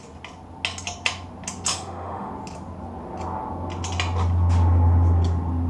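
Sharp metallic clicks and taps of a spanner working the nuts on the exhaust flange of a small turbojet engine. Under them runs a steady low hum that grows louder in the second half.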